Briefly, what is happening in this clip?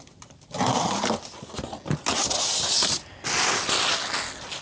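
A cardboard shipping box being torn open, in four bursts of ripping and crinkling.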